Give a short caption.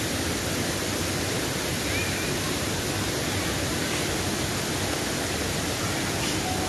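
Steady rushing of a waterfall: an even, unbroken noise of falling water at a constant level.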